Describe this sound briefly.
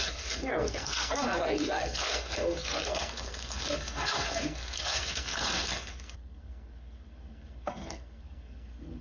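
Plastic wrapper of a store-bought rolled pie crust crinkling and tearing as it is pulled open by hand.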